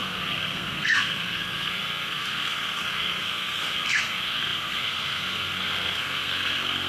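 Steady high-pitched chorus of insects, with two short falling chirps, one about a second in and one about four seconds in.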